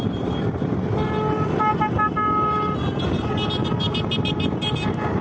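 Vehicle horns honking over the steady running of motorcycles and scooters: a held horn note from about half a second in lasting some two seconds, then a quick run of short beeps, about four a second, near the end.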